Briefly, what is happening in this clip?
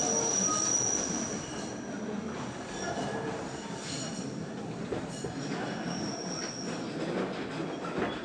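PATH PA5 subway car running at speed, heard from inside the car: a steady rumble of wheels on rail, with high shrill wheel squeal that comes and goes.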